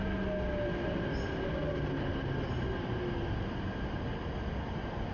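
A Keikyu 1000-series electric train heard from inside the car: its Mitsubishi full-SiC VVVF traction equipment whines in several tones that slide down in pitch as the train slows, over a steady rumble of wheels and track.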